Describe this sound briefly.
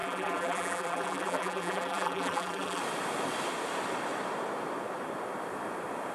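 Rough, storm-driven surf breaking and washing up the sand, recorded right at the water's edge.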